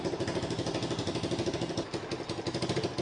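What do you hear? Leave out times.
A new single-cylinder kart engine clamped to a bench being started for the first time.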